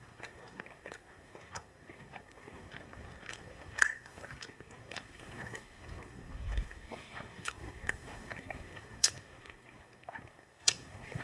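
A man chewing a mouthful of roast rack of lamb, with wet lip-smacking clicks throughout and a few sharper clicks, the loudest about four seconds in.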